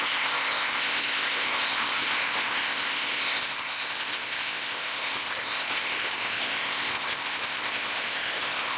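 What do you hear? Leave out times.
Model train freight cars rolling past on the track: a steady rolling rush of small metal wheels on rail, with a fast run of clicks over the rail joints.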